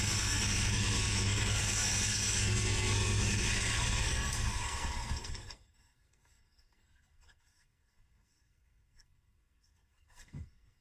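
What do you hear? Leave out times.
A wood lathe motor running steadily with a hand chisel scraping and cutting a spinning wooden pen blank.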